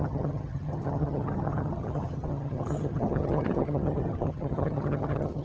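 Wind buffeting a phone's microphone outdoors: a loud, rough rumble heaviest in the low end, cutting off abruptly near the end.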